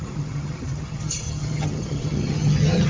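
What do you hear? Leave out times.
Engine and road noise of a moving vehicle heard from on board.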